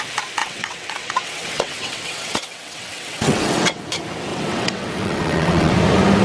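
A metal spatula clinks and scrapes against a steel wok as vegetables are stir-fried, with sizzling. There is a quick run of light clicks at first. About three and a half seconds in, a steady rushing noise with a low hum comes in and grows louder.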